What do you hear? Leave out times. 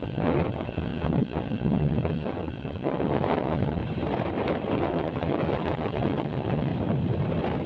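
Heavy wind buffeting on the microphone of a moving motorcycle, rising and falling in gusts, with road and engine noise underneath.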